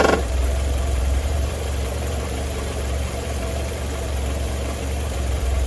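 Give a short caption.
Mercedes-Benz W202 C180's four-cylinder petrol engine idling steadily, with about five short metallic rattles spread through it. The rattles come from a loose heat shield on the catalytic converter, which rattles when the car is in gear.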